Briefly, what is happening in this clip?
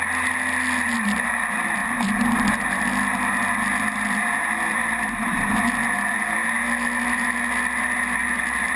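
Mini jet boat's engine running at speed, its pitch rising and falling again and again as the revs change, over a steady rushing of water and air.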